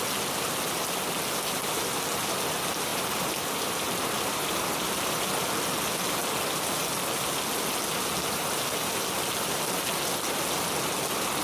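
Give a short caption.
Steady rain falling on window glass: an even, unbroken hiss of many drops.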